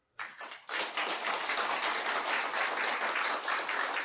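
Applause from an audience, many people clapping. It starts abruptly about half a second in, swells within a second, then holds steady and loud.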